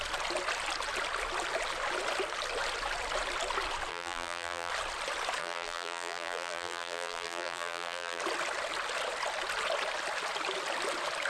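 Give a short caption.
Shallow stream running over and between rocks, a steady, even rush of rippling water.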